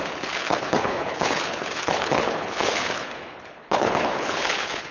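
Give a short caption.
Consumer firework batteries (cakes) firing continuously: rapid launch bangs and the dense crackling and popping of aerial star bursts.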